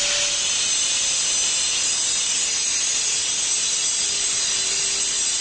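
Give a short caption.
Electric angle grinder running at full speed: a steady high motor whine over a loud hiss.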